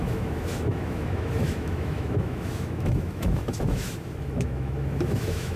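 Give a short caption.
Car running at low speed, heard from inside the cabin: a steady low engine and road hum.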